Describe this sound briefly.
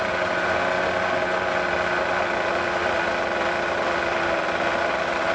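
Small model engine on an RC airboat running steadily.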